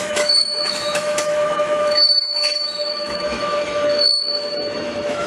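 Container freight train's wagons rolling past with a steady rolling noise and high wheel squeal: one steady tone throughout and a shriller one that comes and goes, with two brief dips in the noise.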